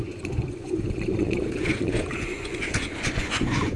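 Scuba regulator exhaust bubbles heard underwater through a GoPro's waterproof housing: a steady muffled low rumble, with a spell of bubbly crackling and popping from about two seconds in as the diver breathes out.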